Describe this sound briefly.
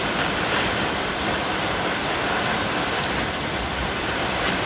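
Heavy rain pouring steadily onto a street, with cars' tyres swishing through standing water.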